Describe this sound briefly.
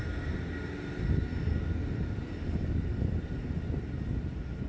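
A steady, high, motor-like whine over a low rumble of wind on the microphone and street traffic.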